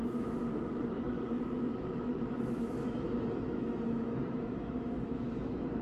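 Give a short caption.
New York City subway train running through the station.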